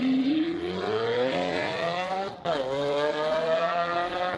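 Mercedes-AMG E63 S twin-turbo V8 breathing through a Capristo exhaust, accelerating hard with its pitch rising steadily. It cuts out briefly at a gear shift about two and a half seconds in, then climbs again and eases slightly near the end.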